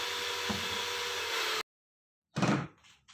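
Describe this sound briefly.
Bench-mounted table saw ripping a strip of HPL-laminated board.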